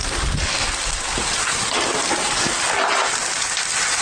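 Pilaf sizzling and crackling in a hot kazan while a spoon stirs it and scrapes the bottom.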